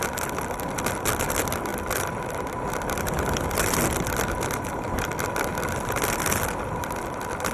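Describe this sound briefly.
Wind buffeting the microphone and tyre and road rumble from an electric bike ridden fast along a paved path, with a faint steady whine.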